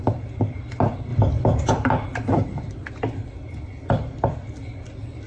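Wooden spoon stirring a thick tomato salsa in a metal saucepan, knocking against the pot in irregular sharp taps, two or three a second, thinning out past the middle and picking up again near the end.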